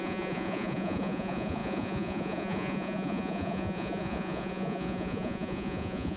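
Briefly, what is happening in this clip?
Alstom Citadis 302 low-floor trams running on street track: a steady rumble of wheels and running gear.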